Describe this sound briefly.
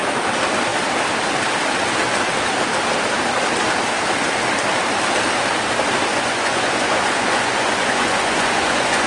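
Steady rain falling on an open yard.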